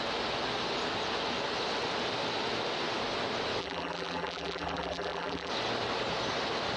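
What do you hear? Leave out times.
Steady, even rushing outdoor background noise, with no distinct bird chirps standing out.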